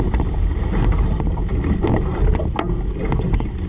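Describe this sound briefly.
Gusty wind rumbling on the camera microphone over choppy water slapping against a small boat's hull.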